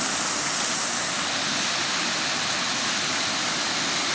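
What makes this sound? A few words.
waterfall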